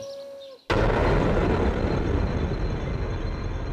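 A drawn-out spoken vowel trails off, then a loud, deep rushing rumble cuts in suddenly about a second in and carries on, easing only slightly.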